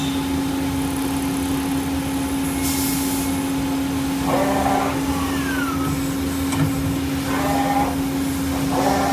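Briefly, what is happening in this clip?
Okuma LB15 CNC lathe running with a steady hum over a low rumbling machine noise.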